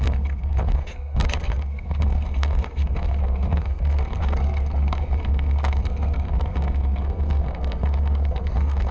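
Mountain bike, a 2008 Intense Tracer full-suspension bike, rattling and clattering at speed over rough ground, with many sharp knocks from the tyres, chain and frame. Heavy wind rumble on the action camera's microphone runs underneath.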